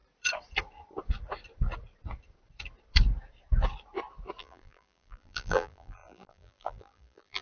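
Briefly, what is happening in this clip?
Close-up eating sounds: chopsticks clicking irregularly against a ceramic bowl.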